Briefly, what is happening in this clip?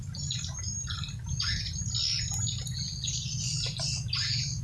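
Dense, continuous high twittering of many edible-nest swiftlets.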